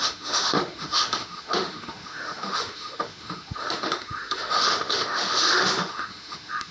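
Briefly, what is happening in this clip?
A plastic bucket knocking and scraping on a hard floor as a puppy noses and paws it about.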